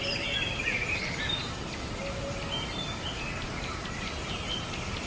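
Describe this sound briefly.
Birds chirping and singing against a steady background hiss.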